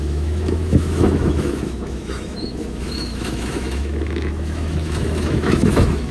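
Jeep Wrangler crawling up a rock ledge: the engine rumbles low and steady while the tyres and underside grind and creak against the rock, with a sharp knock about half a second in and a louder one near the end.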